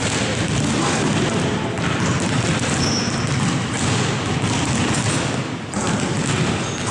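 Many basketballs being dribbled at once on a hardwood gym floor, a steady jumble of overlapping bounces and thuds.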